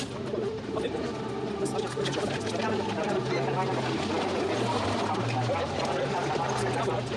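Indistinct conversation among a few people standing around a parked motorcycle, with a steady low hum underneath.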